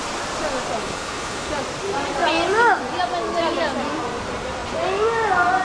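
Steady rush of water falling from a large indoor waterfall, with a high voice rising and falling about halfway through and again near the end.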